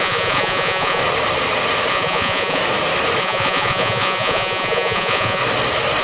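Chicken and green-chilli masala sizzling with a steady hiss as it fries in an aluminium pot, cooked down until the oil separates.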